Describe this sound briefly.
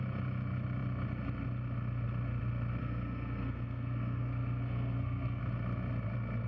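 Yamaha TW200's air-cooled single-cylinder four-stroke engine running steadily under way.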